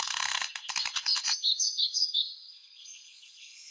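A fast clattering run of clicks that thins to about ten sharp clicks a second and stops about one and a half seconds in, followed by birds chirping, with a few louder chirps and then a faint steady twittering.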